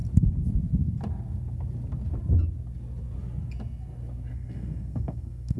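Congregation stirring in a church hall after a hymn number is called: scattered knocks and rustles, with one heavier thump about halfway through, over a steady low room hum.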